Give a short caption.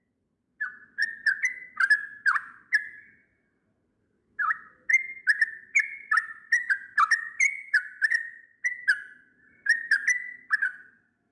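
Yellow-vented bulbul (trucukan) singing.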